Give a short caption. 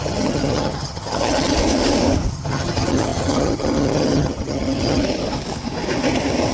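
Skis scraping and carving over packed snow, with wind rushing on the microphone.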